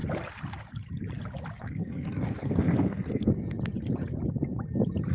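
Water sloshing and splashing irregularly as people wade through shallow sea water.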